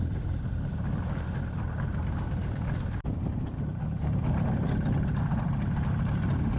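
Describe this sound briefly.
Steady low rumble of wind buffeting a body-worn camera's microphone, with a few sharp clicks.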